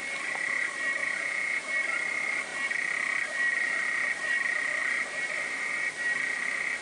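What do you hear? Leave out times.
Male African clawed frog (Xenopus laevis) giving its advertisement call underwater.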